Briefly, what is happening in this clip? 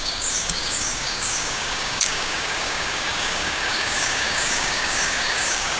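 Steady rushing outdoor noise, with a small bird repeating short runs of high chirps several times and a few sharp clicks.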